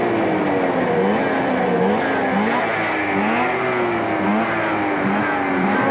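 Several two-stroke race snowmobile engines revving and idling together, their pitches rising and falling in overlapping sweeps.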